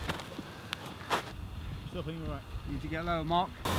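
A voice calling out faintly twice, briefly about two seconds in and again near the end, with a couple of light knocks before it.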